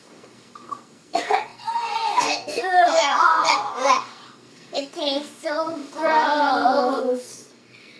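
A young girl singing without clear words in two long, wavering phrases, the first starting about one and a half seconds in and the second about five seconds in.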